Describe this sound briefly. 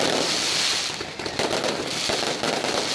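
Aerial fireworks display: a dense, continuous barrage of shell bursts in quick succession.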